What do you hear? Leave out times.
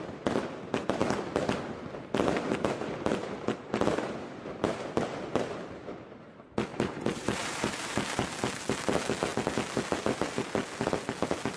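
Pyro Century 'knisternder Funkenhimmel' firework compound cake firing: a rapid string of shots and bursting stars with crackle.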